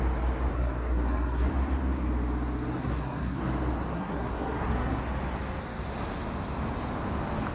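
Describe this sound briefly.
Road traffic: car engines running and passing, a steady low hum under a hiss of traffic noise.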